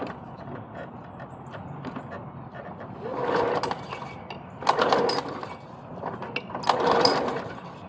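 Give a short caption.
Walk-behind push mower's small gas engine being pull-started: a few short pulls.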